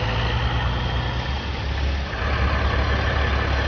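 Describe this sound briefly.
Heavy diesel engines of semi-truck tractors pulling away one after another, the engine note rising and falling in steps.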